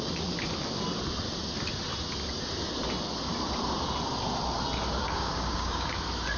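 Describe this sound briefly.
Steady hiss of water moving through a spillway, with a low rumble of wind on the microphone and a few faint ticks.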